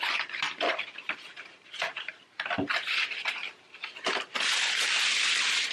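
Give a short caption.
A thin cardboard gift box being folded and handled, with a string of short crackles and taps.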